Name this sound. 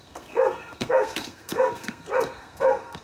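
dog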